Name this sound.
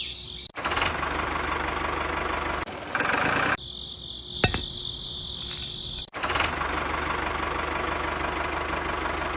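crickets, motor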